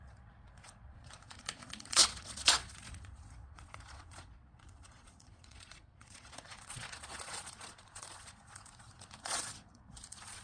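Clear plastic wrapper crinkling and tearing as a rolled diamond painting kit is opened and slid out of it. There are two sharp crackles about one and a half seconds in, a stretch of rustling later on, and one more crackle near the end.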